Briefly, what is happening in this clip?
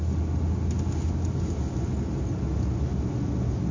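Dodge Ram 1500's 5.7-litre Hemi V8 running steadily, a low even hum heard from inside the cab, with a few faint clicks.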